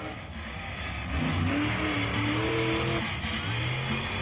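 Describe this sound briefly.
Monster truck engine revving hard.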